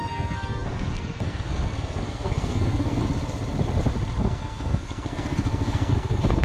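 Royal Enfield Himalayan's single-cylinder engine running as the motorcycle is ridden along a rough, muddy dirt track, with an uneven rumble.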